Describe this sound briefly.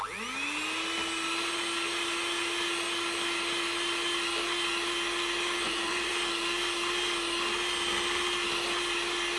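Handheld electric mixer whipping a thick body cream in a plastic tub.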